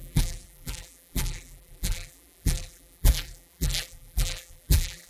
Sound effects > Human sounds and actions
Walking without shoes on the ground ... it´s either ´barefoot walking on a rug´ - or it´s ´walking with socks on a wooden ground´.